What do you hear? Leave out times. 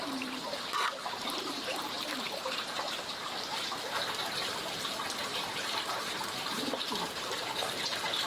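Steady rushing of running water, with a few light clicks and knocks scattered through it.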